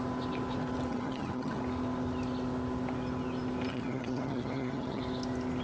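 Steady motor hum on a fishing boat, one even drone that does not change, with a few faint short ticks over it.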